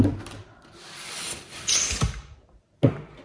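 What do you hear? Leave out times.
Cardboard packaging handled by hand.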